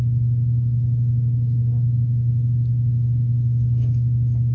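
A steady low hum, one unchanging deep tone with a fainter overtone, holding at the same level throughout.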